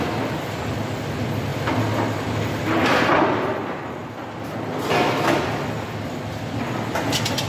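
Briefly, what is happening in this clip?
Lumber stacking machine running: a steady mechanical drone with repeated knocks and clatters as its lift lowers a stack of short wooden boards onto a roller conveyor.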